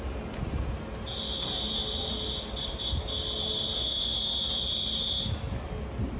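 A high, steady warning tone sounds for about four seconds with a brief stutter partway through, signalling a train approaching the platform. A low rumble of wind and station noise runs underneath.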